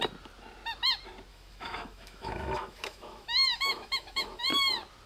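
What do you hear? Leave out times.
Dog whining and yelping in short, high-pitched cries.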